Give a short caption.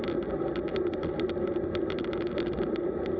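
Steady rush of wind and tyre noise from a road bike riding at about 37 km/h, picked up by a camera mounted on the bike.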